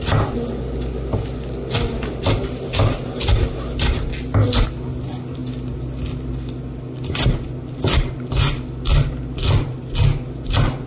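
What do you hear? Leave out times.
Large kitchen knife chopping spring onions and leafy herbs on a thick round wooden chopping block.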